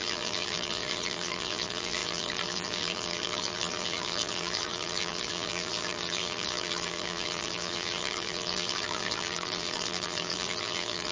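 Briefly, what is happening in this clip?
Aquarium water trickling and splashing steadily at the surface, with a steady low hum underneath.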